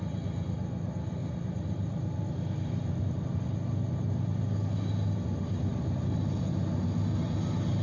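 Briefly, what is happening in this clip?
Diesel locomotives of an approaching freight train, a KCSM GE Evolution-series and EMD pair, heard as a low steady rumbling drone from far off.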